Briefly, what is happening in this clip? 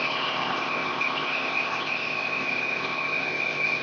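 Robinson R44 helicopter's piston engine and rotors running steadily, heard inside the cabin as it climbs away from the runway, with a high whine over the drone.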